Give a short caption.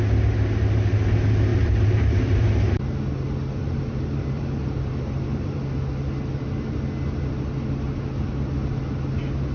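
Combine harvester running, heard from inside the cab while its unloading auger empties corn into a grain cart: a steady low mechanical drone.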